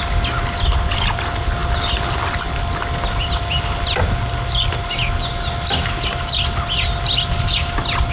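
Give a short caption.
A large flock of small songbirds chirping continuously, with many short calls overlapping. A faint steady hum runs underneath.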